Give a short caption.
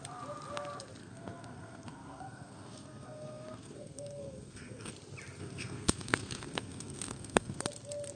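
Chickens clucking, with a wood fire crackling and popping.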